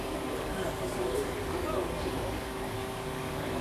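Stock-car engine running at a steady idle, with voices faintly in the background.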